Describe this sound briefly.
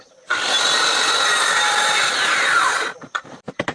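A power tool working pallet wood in two runs.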